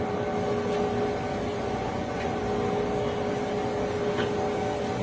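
Steady mechanical hum at a constant pitch, holding unchanged throughout.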